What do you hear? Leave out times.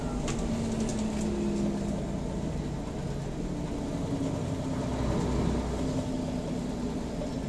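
Mercedes-Benz Citaro G articulated city bus underway, heard from on board: steady engine, drivetrain and road noise.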